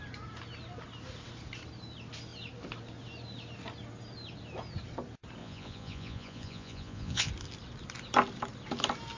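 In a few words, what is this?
chickens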